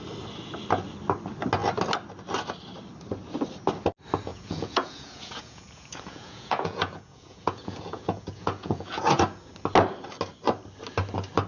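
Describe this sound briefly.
A wrench clicking, knocking and scraping against a door hinge bolt and the surrounding sheet metal in a tight gap. Irregular sharp clicks come over a low rubbing sound.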